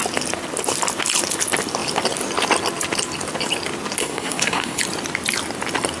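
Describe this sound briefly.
Close-miked eating of rice and spicy fried fish and prawns by hand: steady chewing and crunching with many sharp, wet mouth clicks.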